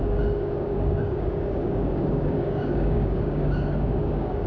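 Parking-lot tram rolling through a concrete tunnel: a steady running rumble with a constant hum. A few short high squeaks come and go.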